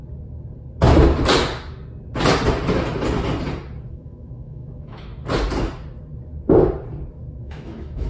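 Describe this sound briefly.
A closed interior door being banged on.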